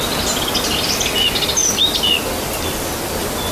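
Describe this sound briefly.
Small birds chirping and singing in two bouts of quick, high calls over a low steady background.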